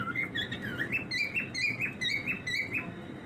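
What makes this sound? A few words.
cockatiel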